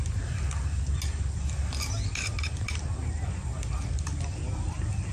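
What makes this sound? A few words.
spoon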